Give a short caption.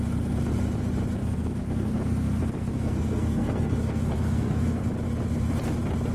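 Motorcycle engine running at road speed with wind rushing over the microphone.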